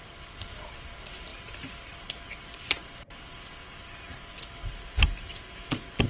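Sleeved Magic: The Gathering cards being shuffled by hand, with soft clicks of the cards, then several dull knocks on the table from about four and a half seconds in as cards are dealt down into piles. A steady low hum lies underneath.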